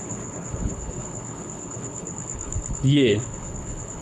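A continuous high-pitched trill that holds one pitch without a break, over a faint steady hiss. A man speaks one short word about three seconds in.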